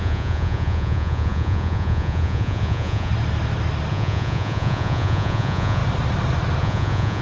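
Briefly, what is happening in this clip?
MAN TGX 26.480's common-rail straight-six diesel idling steadily in neutral, heard from inside the cab as a low, even running sound.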